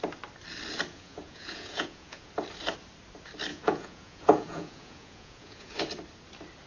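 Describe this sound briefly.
Carving knife cutting shavings from a green walnut ladle: a series of short, crisp slicing strokes, some drawn out into longer scraping cuts.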